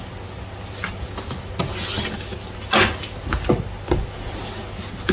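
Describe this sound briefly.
Tarot and oracle cards being gathered, slid and laid out by hand on a table: scattered soft clicks, slides and rustles of card on card and card on tabletop.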